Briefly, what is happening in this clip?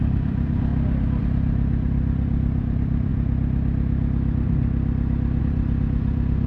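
An engine idling steadily.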